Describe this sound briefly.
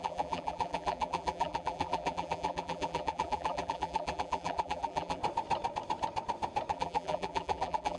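Ridable live-steam Pacific (4-6-2) locomotive working steadily, its exhaust and running gear making a rapid, even beat.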